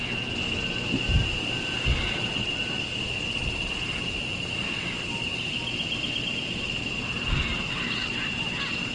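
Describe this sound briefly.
Forest ambience: a steady, high-pitched insect drone.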